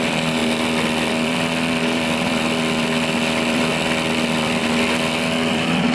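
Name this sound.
outboard motor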